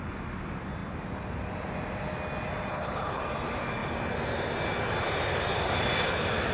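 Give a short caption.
Kuwait Airways Boeing 777-300ER's twin GE90 jet engines on final approach, passing low overhead.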